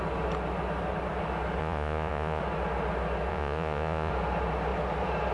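EMD GP7 diesel locomotive's 16-cylinder two-stroke engine running as the locomotive approaches, a steady low drone.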